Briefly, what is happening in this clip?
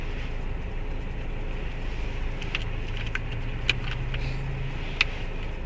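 Steady low rumble of a car idling, heard from inside the cabin.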